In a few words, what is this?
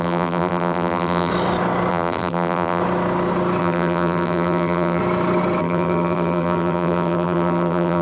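milling machine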